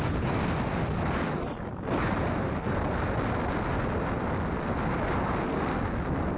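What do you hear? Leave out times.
Loud, steady wind buffeting on a GoPro's microphone on a moving road bike.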